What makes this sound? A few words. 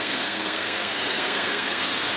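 RC car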